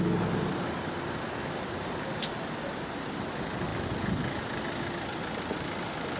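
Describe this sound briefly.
Street traffic: a steady rumble of motor vehicle engines.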